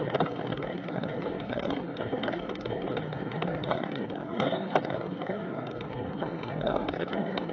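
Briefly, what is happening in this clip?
Bicycle rolling fast over a dirt woodland track.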